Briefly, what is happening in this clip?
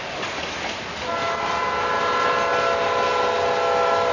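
Norfolk Southern freight cars rolling past with a steady rumble and clatter of wheels on rail.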